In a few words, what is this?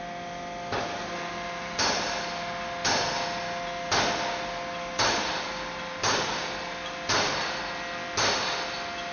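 forging hammer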